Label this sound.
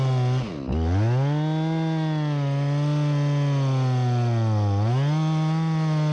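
chainsaw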